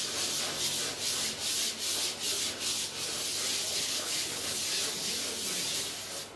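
Sandpaper held by hand against the inside braking surface of a truck brake drum spinning on a lathe: a steady, high scratching that pulses about three times a second, over the lathe motor's steady hum. The sanding stops shortly before the end, leaving the hum.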